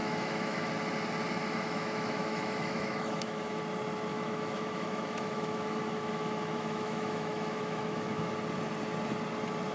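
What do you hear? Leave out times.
Construction machinery engine running steadily with a constant hum.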